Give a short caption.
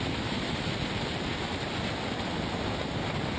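Steady loud rush of wind and road noise from a race car driving at speed, heard through a camera mounted outside on the front bonnet.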